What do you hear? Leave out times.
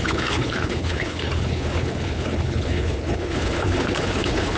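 Motorcycle engine running steadily at low speed on a rough dirt track, with scattered clicks and rattles from the bumpy ground.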